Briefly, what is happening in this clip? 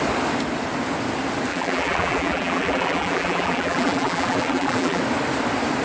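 Heavy rain pouring steadily off a thatched shelter roof.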